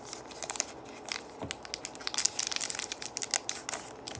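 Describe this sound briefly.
Foil wrapper of a Pokémon booster pack crinkling and tearing in irregular crackles as it is pulled open by hand and the cards are slid out.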